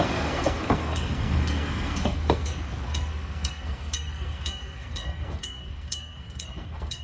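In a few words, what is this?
crossing bell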